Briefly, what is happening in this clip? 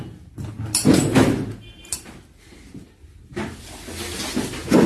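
A small blade scraping the enamel insulation off the copper magnet-wire leads of a rewound electric motor stator, in several separate short scrapes with hand and wire handling noise. The enamel is scraped off so the solder will take on the bare copper.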